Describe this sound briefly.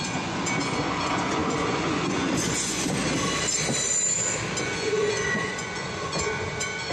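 Level-crossing warning bell of the classic type ringing in rapid, even strokes while a diesel railbus passes over the crossing.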